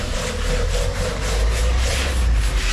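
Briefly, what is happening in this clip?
Wind buffeting the microphone.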